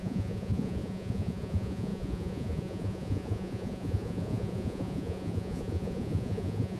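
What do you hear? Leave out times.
Steady, low rushing outdoor noise at an even level, with no distinct events.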